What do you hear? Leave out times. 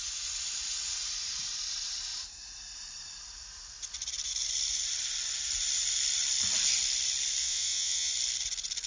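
Snake hissing.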